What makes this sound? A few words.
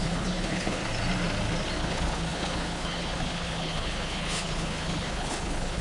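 engine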